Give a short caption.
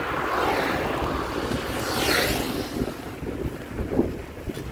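Wind rushing over the microphone as the camera moves along a street, over a steady rumble of road and traffic noise, with a few brief louder swells.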